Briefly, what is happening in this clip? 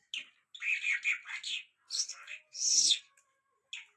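Caged Irani jal songbird singing: quick runs of high chirps and trilled notes in short phrases, broken by brief pauses.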